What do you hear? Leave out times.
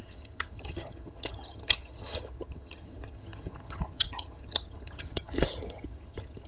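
Close-miked chewing and biting of soft steamed chicken momos, full of short wet mouth clicks and smacks.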